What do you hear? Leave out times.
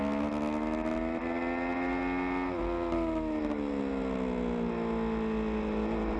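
Triumph Street Triple R 675's inline three-cylinder engine, breathing through an SP Engineering aftermarket exhaust packed with wadding, heard from onboard at track speed.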